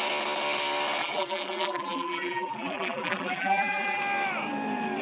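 Several NASCAR race trucks' V8 engines running at racing speed as the trucks go by. Several engine notes overlap, and each slides down in pitch as a truck passes.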